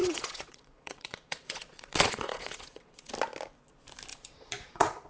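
Paper wrapping crinkling and rustling as a small parcel is handled and cut open with scissors. There are a few sharper, louder snaps about one and a half and four and a half seconds in.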